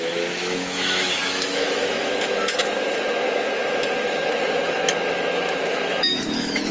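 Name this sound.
quenching steel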